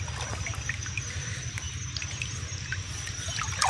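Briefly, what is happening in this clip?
Water dripping and trickling from a wet cast net as it is held up and gathered by hand.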